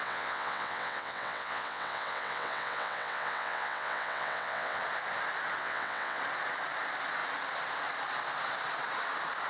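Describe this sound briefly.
Several Lionel O-gauge electric model trains running on three-rail track close by, their wheels and running gear making a steady, even rushing rumble.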